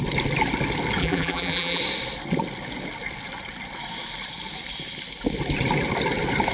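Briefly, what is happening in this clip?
A scuba diver breathing through a regulator, slowly and steadily.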